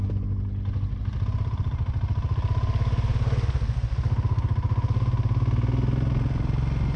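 Motorcycle engine running while riding, a low, evenly pulsing engine note that stays steady throughout.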